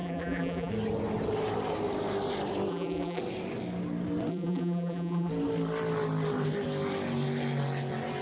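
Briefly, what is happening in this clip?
Offshore racing powerboat engines droning across the water, several pitches at once, each slowly falling as the boats run past.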